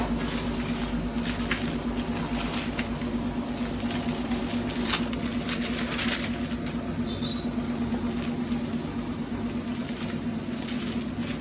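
Steady machine hum with a strong low drone, overlaid with the crinkle and rustle of a plastic bread bag being worked over a sliced loaf, busiest about four and a half to six seconds in.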